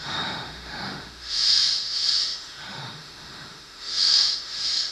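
A man's breathing close to a headset microphone, heard as short hissy puffs. Two in-and-out pairs come about two and a half seconds apart while he holds a stretch.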